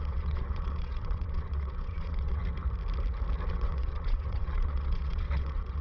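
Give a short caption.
Dog scooter rolling fast over a gravel road, picked up by a camera mounted on its handlebar: a loud, steady, low rumble with no break.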